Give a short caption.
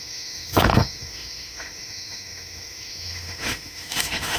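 Steady high-pitched chorus of night insects trilling.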